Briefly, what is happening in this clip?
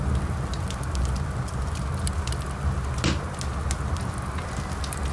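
Wood campfire crackling steadily with many small ticks, over a low steady rumble.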